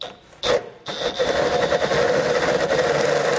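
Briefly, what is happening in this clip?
A few light knocks.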